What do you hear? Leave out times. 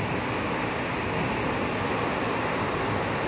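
Steady rain hiss from a thunderstorm, with rolls of thunder.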